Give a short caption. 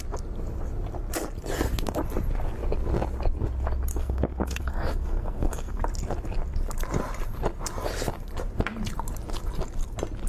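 People eating close to a clip-on microphone: biting into and chewing dumplings and braised chicken wings, an irregular, continuous run of small mouth clicks.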